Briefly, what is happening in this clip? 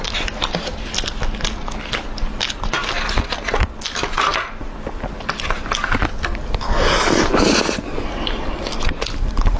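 Close-miked handling and eating sounds: gloved hands crinkle and tap a plastic cake tray while lifting out a chocolate cake roll, with a run of small clicks and crackles.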